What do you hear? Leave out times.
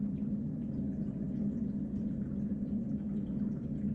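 Water running and trickling steadily through a stacked, compartmented acrylic fish-tank system, over a constant low hum.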